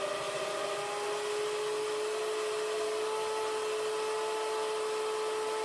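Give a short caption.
Handheld electric power tool spinning up and working on the steel rivets of a vehicle chassis frame. Its whine dips in pitch again and again under load, with scattered sharp clicks.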